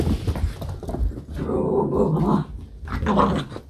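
A dog growling in two stretches, the first about a second long and the second shorter, after some scuffling.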